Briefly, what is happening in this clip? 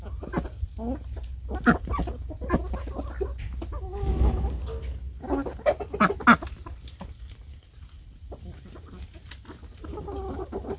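A flock of chickens clucking and calling as they forage, a steady scatter of short, overlapping calls.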